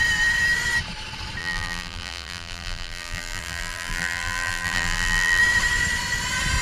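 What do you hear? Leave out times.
Kuberg Ranger electric motorcycle's motor whining while it is ridden.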